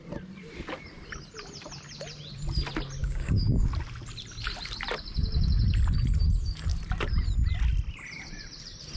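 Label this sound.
canoe paddle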